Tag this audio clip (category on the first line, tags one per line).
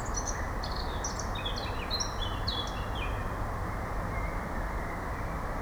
Soundscapes > Nature
nature
meadow
raspberry-pi
alice-holt-forest
natural-soundscape
phenological-recording
soundscape
field-recording